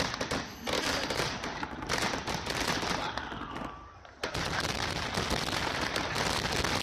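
Fireworks finale barrage: many shells bursting at once in a dense, continuous run of rapid bangs and crackling, with a brief lull about three and a half seconds in before it resumes.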